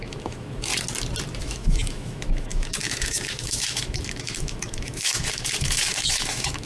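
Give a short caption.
Foil trading-card pack wrappers being torn open and crinkled by hand, in irregular bursts of crackly rustling with short pauses between.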